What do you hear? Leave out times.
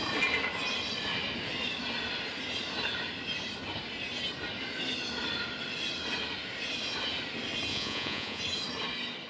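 A freight train of double-stack intermodal well cars rolls past at speed, with wheels clicking steadily over the rail joints and a high-pitched metallic wheel noise.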